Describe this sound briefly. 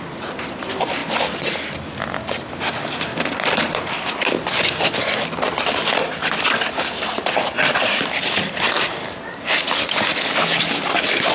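Cardboard box being opened by hand: irregular scraping, rustling and crackling of cardboard flaps.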